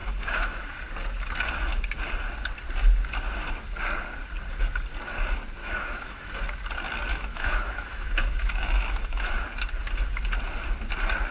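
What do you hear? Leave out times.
Eight-oared rowing shell under way at race pace: oars knocking in their oarlocks and sliding seats rolling with each stroke, a rhythmic run of faint clicks and clunks over water noise and a low rumble.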